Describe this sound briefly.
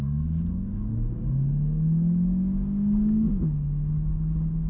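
Corvette C8's mid-mounted V8 accelerating through the gears.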